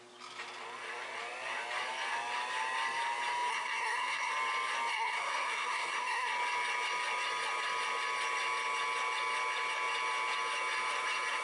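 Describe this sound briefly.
Belt-driven 8 mm watchmaker's lathe with a pivot-polishing attachment.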